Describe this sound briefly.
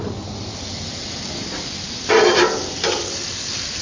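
Butter sizzling as it melts on a hot flat-top griddle, a steady hiss as it is spread with a metal spatula.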